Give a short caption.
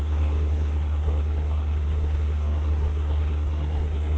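Steady low drone of a diesel train's engine running.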